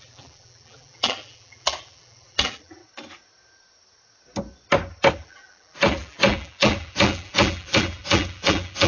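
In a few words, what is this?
hoe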